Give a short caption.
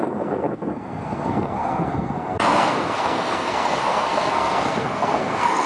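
East Midlands Trains Class 222 Meridian diesel multiple unit passing at speed and running away down the line.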